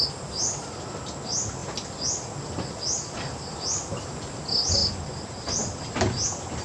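An insect chirping over and over, a short high chirp repeating evenly a little more than once a second, with a few faint knocks in the background.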